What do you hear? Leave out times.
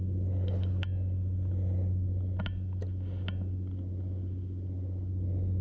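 Boat engine idling with a steady low hum, with a few sharp little clicks and knocks scattered through it.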